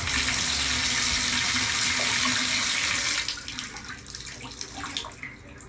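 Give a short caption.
Water running from a bathtub spout as the faucet handles are opened.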